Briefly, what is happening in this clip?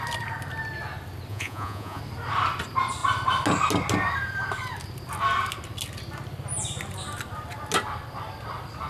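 Chickens clucking and a rooster crowing at intervals.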